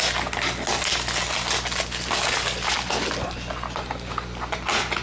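Crinkling clear plastic wrap and rustling card stock as a trading-card pack is torn open and handled, with many small crackles and clicks.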